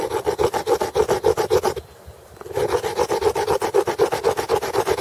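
A stone rubbed quickly back and forth across the cut end of a deer antler, grinding and polishing it smooth: a steady run of rasping scrapes that stops for under a second about two seconds in, then carries on.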